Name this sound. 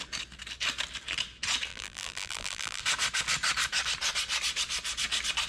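wire brush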